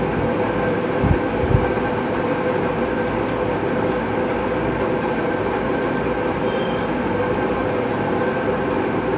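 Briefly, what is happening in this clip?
A steady mechanical hum with a couple of fixed tones, unchanging throughout, with a few dull low thumps.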